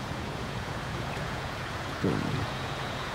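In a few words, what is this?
stream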